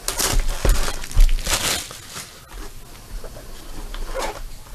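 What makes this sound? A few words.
plastic wrap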